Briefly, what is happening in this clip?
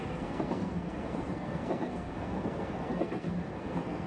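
JR Kyushu YC1-series hybrid diesel railcar running, heard from the driver's cab, with rail-joint clatter and a steady low hum from its drive.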